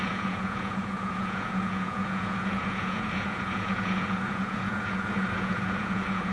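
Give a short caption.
Royal Enfield 500 Classic's single-cylinder engine running steadily at cruising speed, an even hum with no change in pitch.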